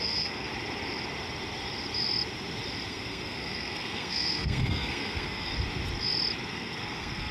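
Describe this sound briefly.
A steady high-pitched chorus of small calling creatures.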